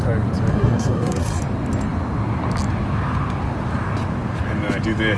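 A steady low rumble with faint voices in the background, early on and again near the end, and a few soft clicks.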